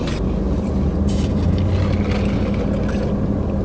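Steady low hum inside a parked car's cabin, with a few short, soft sounds of someone chewing a fried chicken sandwich.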